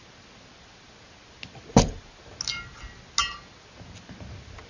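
Soldering iron set down in its metal stand: a knock about two seconds in, then two clinks with a metallic ring, faint handling and a sharp click near the end.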